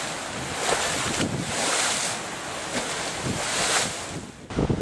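Storm-driven waves breaking and splashing against a concrete seawall, the rushing surf rising in several surges, with wind buffeting the microphone. Near the end the surf drops away, leaving gusty wind rumble on the microphone.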